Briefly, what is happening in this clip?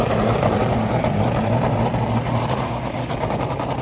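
Diesel dump truck engine at full throttle under heavy load, pulling a weight-transfer sled in a truck pull.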